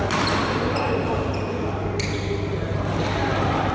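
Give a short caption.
Badminton rackets striking shuttlecocks.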